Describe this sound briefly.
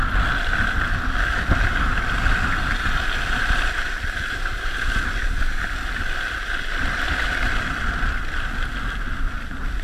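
Steady rushing hiss of skis sliding over packed snow on a downhill run, with low wind buffeting on the microphone.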